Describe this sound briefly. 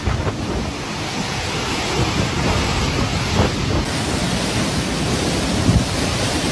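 Gale-force storm wind blowing hard and buffeting the microphone.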